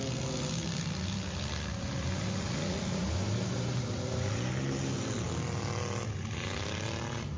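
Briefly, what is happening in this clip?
Engines of several demolition-derby mini trucks, SUVs and vans revving up and down at once, their pitches rising and falling over each other.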